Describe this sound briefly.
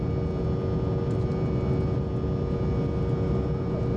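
Cabin noise of an Embraer 190 airliner in flight: the steady rush of airflow and its GE CF34 turbofan engines.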